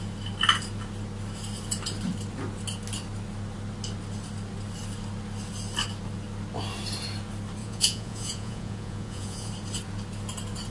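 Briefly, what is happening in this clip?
Thin bonsai wire scraping and ticking against a small glazed ceramic pot as it is threaded through the drainage holes.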